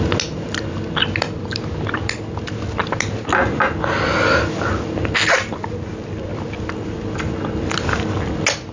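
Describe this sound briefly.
Close-miked mouth sounds of eating rice and mashed bhorta by hand: chewing, wet lip smacks and finger licking, with sharp clicks scattered through.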